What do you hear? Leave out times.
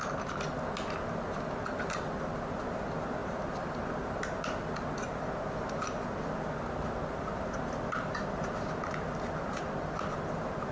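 Plastic drone body and cardboard packaging being handled: scattered, irregular light clicks and taps over a steady background hiss.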